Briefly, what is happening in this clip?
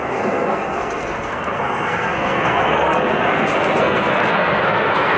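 Jet engine noise from a formation of seven BAE Hawk jet trainers, with their Rolls-Royce Turbomeca Adour turbofans.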